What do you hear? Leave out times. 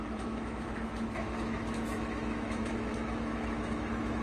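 Pinacho SP/250 tool-room lathe running with its power cross feed engaged, the cross slide traversing under feed. Its gearing gives a steady hum with a constant low drone.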